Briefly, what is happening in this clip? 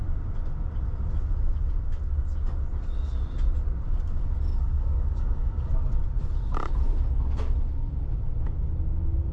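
Inside a moving express coach: a steady low engine and road rumble, with creaks and a few sharp knocks from the bus body.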